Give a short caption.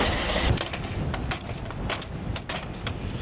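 Narrow-gauge steam locomotive hissing steadily as steam escapes from its open cylinder drain cocks while it moves slowly.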